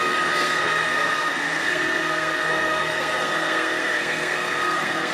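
Cordless stick vacuum running steadily, a constant high whine over the rush of its motor and airflow.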